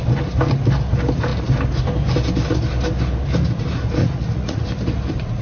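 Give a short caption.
Plastic flush parts inside a toilet cistern being handled and fitted.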